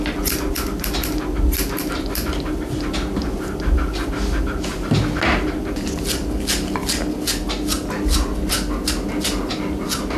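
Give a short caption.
An Airedale terrier breathing and snuffling close to the microphone, with a few louder sniffs, over a scatter of short sharp clicks throughout.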